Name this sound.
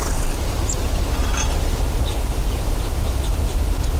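bird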